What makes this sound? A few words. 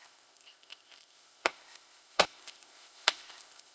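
hatchet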